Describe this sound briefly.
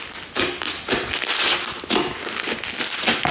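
Glossy slime being stretched, folded and squeezed by hand: a dense run of wet crackles and pops as air trapped in it is squeezed out.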